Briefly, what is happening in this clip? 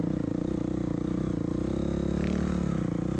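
Dirt bike engine heard from on board, its revs rising and falling with the throttle over rough ground, with a few sharp clicks and clatter from the bike over the bumps.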